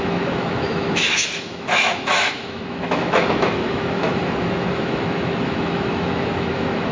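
A steady machine-shop hum, with a few short scraping sounds about one to three and a half seconds in as the operator handles the manual vise column and its parts.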